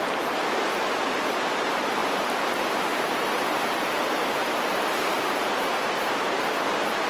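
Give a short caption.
Steady, even rush of running water, with a couple of faint ticks.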